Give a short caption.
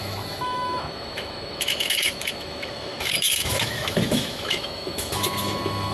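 CIMEC AML can filling and seaming monoblock running.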